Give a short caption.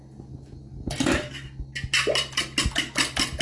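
Eggs being beaten by hand in a metal bowl.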